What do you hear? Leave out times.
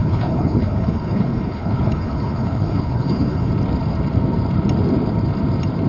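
Wind buffeting and road rumble on a handlebar-mounted GoPro action camera on a moving bicycle.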